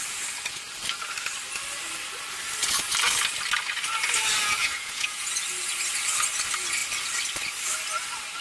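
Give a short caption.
Masking tape being peeled off a painted wooden sideboard: faint rustling and tearing.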